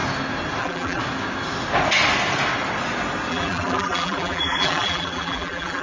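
Magnesium oxide board production line machinery running with a steady mechanical noise. A sharp metal clank comes about two seconds in, and a lighter knock about four and a half seconds in.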